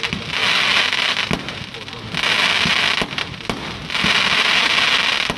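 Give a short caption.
A 25-shot 1.2-inch fireworks cake firing.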